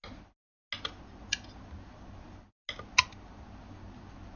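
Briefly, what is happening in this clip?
Scattered laptop keyboard and mouse clicks, a handful of sharp irregular taps over a faint low hum. The background cuts out to dead silence several times.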